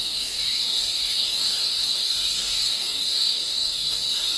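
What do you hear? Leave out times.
Dense, steady, high-pitched insect chorus of forest crickets or cicadas.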